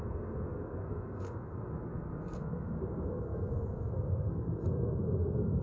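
F-35 fighter's single afterburning turbofan at full afterburner on takeoff and climb-out: a loud, steady, deep rumble, with a few brief sharp clicks.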